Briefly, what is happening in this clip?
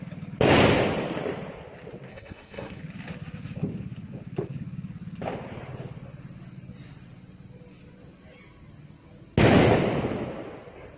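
Four loud, sharp bangs.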